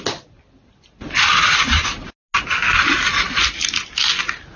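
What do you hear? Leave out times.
A run of short, separately cut food-preparation sounds, mostly liquid pouring and dripping into a glass dish, with brief silent gaps between the cuts.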